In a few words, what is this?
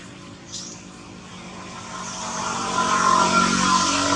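vehicle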